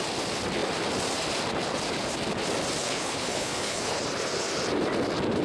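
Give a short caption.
Strong, gusty wind blowing across the camera microphone.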